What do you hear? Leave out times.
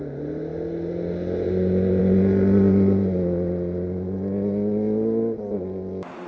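Historic rally cars driving hard on a snow-covered track, engines revving up and falling back again and again through gear changes and corners as they pass.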